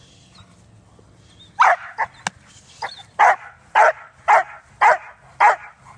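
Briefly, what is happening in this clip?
A dog barking repeatedly at a decoy holding a bite sleeve during bite training.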